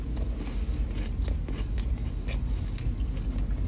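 A person quietly chewing a bite of soft cookie, with a few faint mouth clicks, over the low steady rumble of a car's cabin.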